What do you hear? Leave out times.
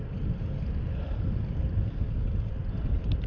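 Wind buffeting the camera microphone on a moving bicycle, mixed with road noise from riding on asphalt.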